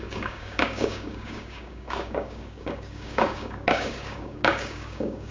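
Wooden spoon stirring raw potato chunks with chopped onion and celery in a plastic mixing bowl. It makes irregular scrapes and knocks against the bowl, roughly one every half second to a second.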